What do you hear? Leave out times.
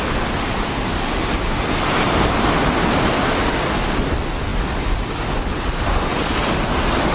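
Ocean surf washing onto a sandy beach.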